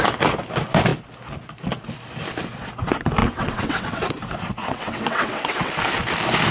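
Cardboard box being opened by hand: a run of sharp knocks and scrapes as the flaps are pulled apart, the loudest about half a second in, then rustling of cardboard and plastic air-pillow packing.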